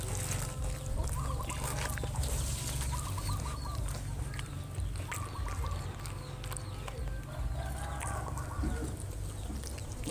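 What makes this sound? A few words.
chicken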